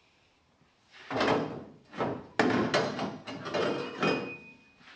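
Stainless steel exhaust mandrel bends scraping and knocking against each other and the car as pipe sections are offered up and fitted together. It is a run of rough scrapes and clanks starting about a second in, with one sharp knock and a brief metallic ring.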